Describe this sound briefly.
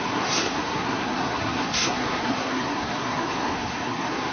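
A pan sauce of white wine, chicken broth and capers simmering with a steady bubbling hiss around veal cutlets.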